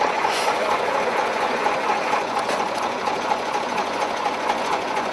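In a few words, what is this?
truck engine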